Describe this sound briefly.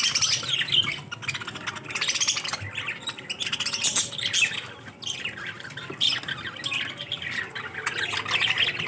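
A flock of budgerigars chattering and squawking in rapid, overlapping high chirps.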